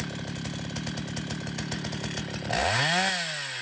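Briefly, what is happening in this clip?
Vintage Jonsered 920 two-stroke chainsaw, its high-speed mixture just leaned out a notch, bucking hardwood. It revs sharply to full throttle.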